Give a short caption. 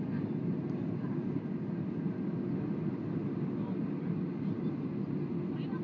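Steady low roar of an airliner cabin in flight: engine and airflow noise heard from a window seat, with faint passenger voices underneath.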